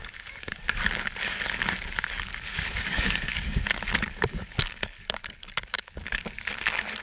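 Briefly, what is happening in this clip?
Heavy waterfall spray and falling water beating on the camera: a loud, dense crackling patter of drops hitting close to the microphone over the steady rush of the falls.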